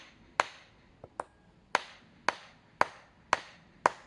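Wooden mallet striking the top of an axe head set on a log, driving the blade down to split it: a steady run of sharp knocks about twice a second, eight strong blows and one lighter tap.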